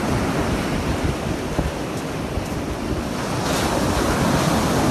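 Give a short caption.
Sea surf breaking and washing up a sandy beach, swelling and ebbing, with wind buffeting the microphone.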